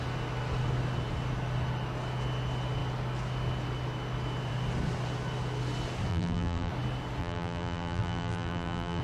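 GWR Class 158 diesel multiple unit running slowly on the approach, its diesel engines giving a steady low drone, with a few sharp clicks near the end.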